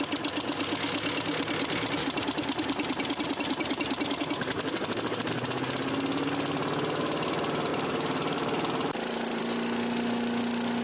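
Small gasoline engine on a tow-behind leaf vacuum running just after starting, its speed climbing over several seconds as it is throttled up, with the impeller fan adding a rushing air sound. About nine seconds in it is heard running steadily at high speed, driving an impeller that is bent and out of balance.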